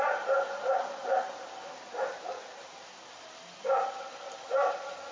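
Belgian Malinois barking: a quick run of four barks about half a second in, a single bark, a pause, then three more barks.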